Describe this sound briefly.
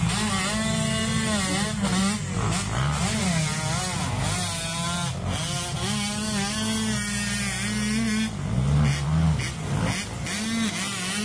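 Several off-road motorcycle engines revving hard and unevenly, the pitch rising and falling over and over with some stretches held at high revs, as the bikes bog down and spin their wheels in deep mud.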